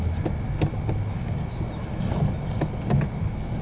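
Sewer inspection camera's push cable being pulled back through the line: a steady low hum and a faint high tone, with a few sharp clicks.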